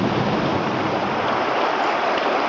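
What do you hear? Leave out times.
Rushing water of a mountain stream with waterfalls: a steady, even rush.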